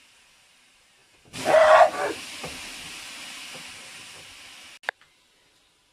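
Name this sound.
sauna stove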